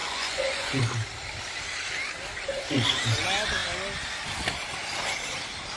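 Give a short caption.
Off-road RC buggies running around a dirt race track, a steady noisy background with a few brief rising and falling whines.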